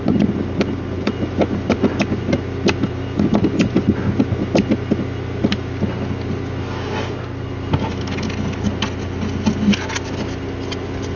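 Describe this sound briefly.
Hands handling small plastic parts: scattered clicks, taps and light knocks as an LED strip reel, its cable connector and a 3D-printed plastic lamp base are fitted together and a small screw is driven with a screwdriver. A faint steady low hum runs underneath.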